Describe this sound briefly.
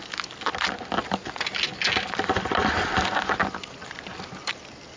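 Scattered light clicks and ticks from a spinning fishing reel being wound.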